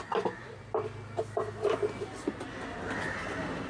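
Wooden bird nest box being handled: a handful of short, sharp wooden knocks and clicks, spaced irregularly over the first two and a half seconds, then only a faint background.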